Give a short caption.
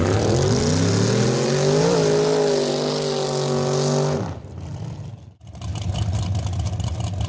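Drag race cars' engines accelerating hard down the strip, the pitch climbing and dropping back at gear changes before climbing again.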